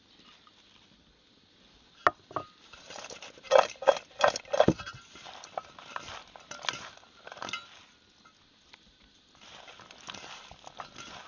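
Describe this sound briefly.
Kitchen utensils and cookware clinking.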